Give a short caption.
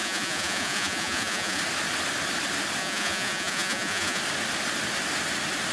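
Waterfall pouring onto rocks: a steady, unbroken rush of falling water.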